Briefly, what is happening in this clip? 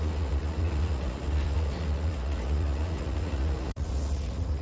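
Commercial spiral dough mixer running, its motor giving a steady low hum as the hook turns through flour and dough in the steel bowl.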